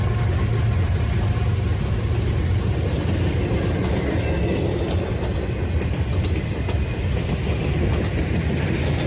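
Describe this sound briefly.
A train rolling past close by: a steady, loud rumble of steel wheels on the rails as its cars go by.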